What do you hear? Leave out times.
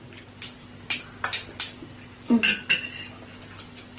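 Fork and spoon clinking and scraping against a plate during a meal: a scatter of short, sharp clicks, irregularly spaced, over a faint steady hum.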